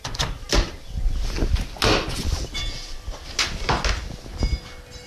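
Plastic Sterilite storage tote lid being unlatched and lifted off: a string of sharp plastic clicks and knocks, the loudest about two seconds in.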